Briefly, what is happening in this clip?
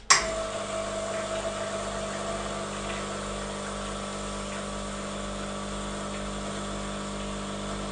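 La Spaziale S1 Mini Vivaldi II espresso machine's vibratory pump switching on with a click and running steadily as it pushes hot water through the brew group, which carries a temperature probe, during a brew-temperature test.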